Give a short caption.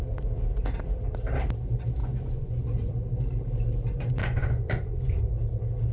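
Steady low rumble inside a moving Teleférico de Madrid cable car cabin, with a few light knocks.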